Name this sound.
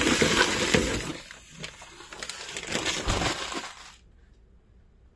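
newspaper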